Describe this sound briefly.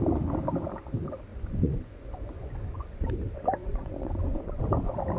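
Muffled underwater rumbling and gurgling of sea water surging over rocky shallows, picked up through a GoPro's waterproof housing. It is deep and dull and swells and ebbs unevenly.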